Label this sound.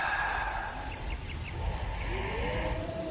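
cricket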